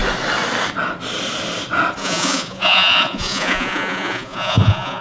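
A man sniffing hard at the soles of a new pair of sneakers: several long, noisy breaths in a row through the nose, with a short knock near the end.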